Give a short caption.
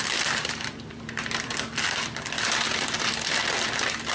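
Crinkling and rustling of thin plastic packaging as a strip of small bags of diamond-painting drills is unwrapped and handled, with quick irregular crackles throughout.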